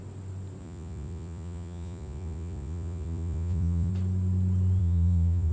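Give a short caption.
Insects droning steadily at a high pitch.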